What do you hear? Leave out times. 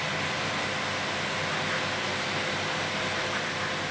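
Fire trucks' diesel engines running steadily, with steady high whining tones over the engine note. The mix changes abruptly several times.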